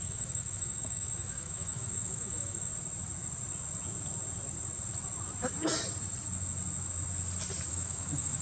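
Steady high-pitched insect drone over a low rumble, with one short sharp squeak about five and a half seconds in.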